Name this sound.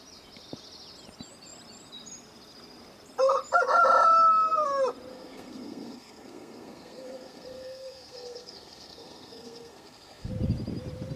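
rooster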